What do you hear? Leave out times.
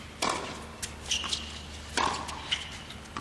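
Tennis rally on a hard court.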